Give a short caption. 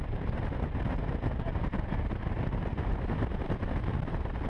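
Car at motorway speed heard from inside the cabin: a steady rush of wind and road noise through an open side window, buffeting the microphone.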